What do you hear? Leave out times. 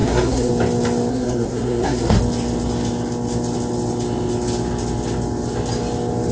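Steady low hum with a fixed pitch.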